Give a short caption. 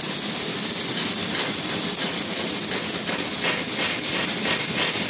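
Submerged arc welding of a steel seam under granular flux: a steady hiss with occasional faint clicks.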